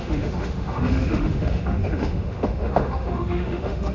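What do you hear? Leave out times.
Railroad passenger coach rolling along behind steam engine 89: a steady rumble of wheels on the rails with scattered clicks from the rail joints.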